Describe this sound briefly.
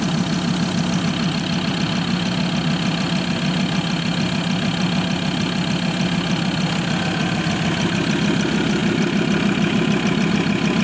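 Mazda BT-50's 3.2-litre five-cylinder turbo diesel idling steadily with the bonnet open.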